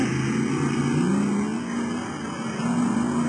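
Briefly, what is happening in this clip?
Engine of a Land Rover comp safari racer, driven hard, its note rising and falling with the throttle.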